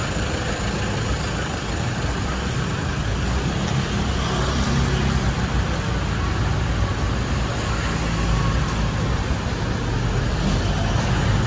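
Street traffic: a steady low rumble of passing vehicles, swelling near the end as one passes close.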